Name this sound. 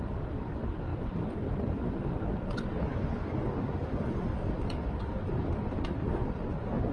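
wind noise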